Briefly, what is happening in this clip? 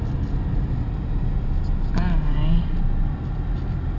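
Low, steady rumble of a car driving slowly, heard from inside the cabin.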